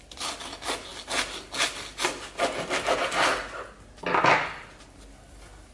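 Knife sawing through a toasted grilled cheese sandwich on a wooden cutting board: a run of short strokes, about two to three a second, then one louder crunch about four seconds in as the cut goes through.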